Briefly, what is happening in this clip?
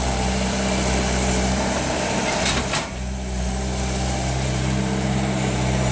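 Bobcat T300 compact track loader's diesel engine running steadily, working a grapple through brush.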